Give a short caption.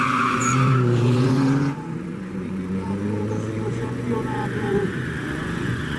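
A tuned turbocharged Fiat Punto 1.4 and a Seat Ibiza TDI launch side by side in a quarter-mile drag race, both engines revving hard at full throttle.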